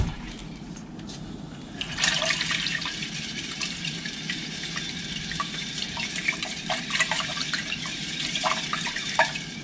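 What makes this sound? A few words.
sprouting jar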